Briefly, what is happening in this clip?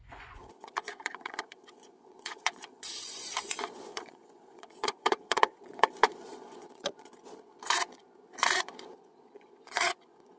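A string of short, sharp work noises from hands and tools handling material, a dozen or more separate strokes.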